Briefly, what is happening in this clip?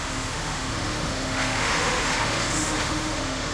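Caterpillar 335 next-gen excavator's diesel engine running steadily while it works.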